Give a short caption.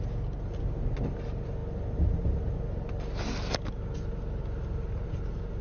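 A car's engine and tyres heard from inside the cabin as it rolls slowly forward: a steady low rumble with a faint constant hum.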